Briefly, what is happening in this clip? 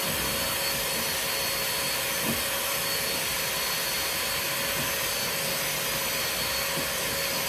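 Portable carpet extractor's vacuum motor running steadily with a constant hum and a faint high whine, as its hand nozzle is worked over car carpet to shampoo and suck up the dirty water. A few light knocks from the nozzle are heard along the way.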